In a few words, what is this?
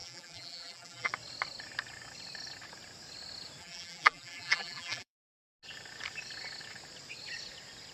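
insects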